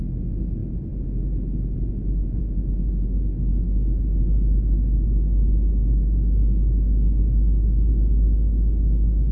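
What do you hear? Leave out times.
Steady low rumble inside the cabin of a Garuda Indonesia Boeing 737 jet airliner during its descent.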